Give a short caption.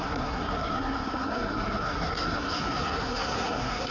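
Street-food stall cooking noise.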